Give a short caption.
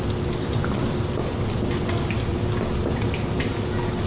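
Two people chugging soda from plastic bottles: scattered faint gulps and small clicks, over a faint steady hum.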